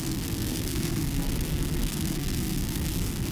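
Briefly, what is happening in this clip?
Airbus A320 cabin noise while taxiing: the jet engines at low power give a steady hum with one held tone, over an uneven low rumble.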